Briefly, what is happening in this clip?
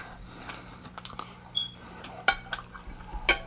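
Scattered light clicks and clinks of a plate and utensils being handled.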